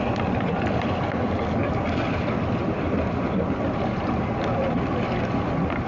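Steady wind noise on the microphone, with faint distant voices and a few short, sharp clicks.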